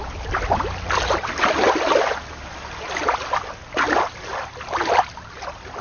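Water lapping and sloshing in uneven surges. A low wind rumble drops out about a second in.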